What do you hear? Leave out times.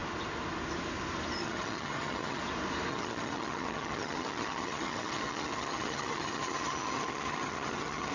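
UD Trucks CWB 450 diesel tractor-trailer loaded with steel coils passing close by: engine running and the heavy flatbed trailer rattling over the road.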